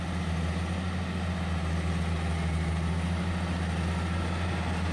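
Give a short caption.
Diesel engine of a Case IH 9300-series articulated four-wheel-drive tractor running steadily under load as it pulls earthmoving scrapers, growing gradually louder as the tractor comes closer.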